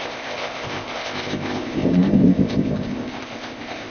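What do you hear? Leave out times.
Thunder rolling over steady rain.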